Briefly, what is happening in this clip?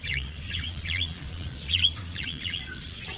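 A cage of budgerigars chirping and chattering: many short, high chirps overlapping one another without pause.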